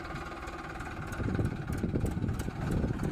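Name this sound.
diesel engine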